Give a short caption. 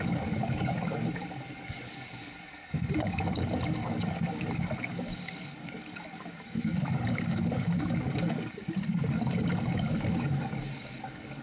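Scuba breathing heard underwater.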